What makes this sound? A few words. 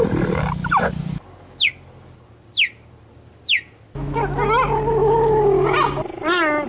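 big cat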